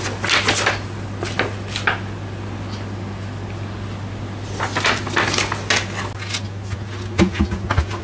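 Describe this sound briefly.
Paper leaflets and card packaging handled with gloved hands.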